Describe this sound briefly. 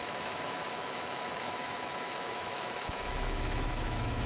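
Steady engine drone under a rushing wind noise, as heard from an aircraft filming from the air.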